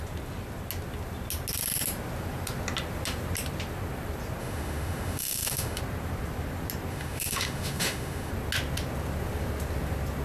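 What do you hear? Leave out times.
Click-type torque wrench ratcheting in short bursts of clicks, with scattered single clicks, as the intake bolts on an outboard powerhead are run down to torque.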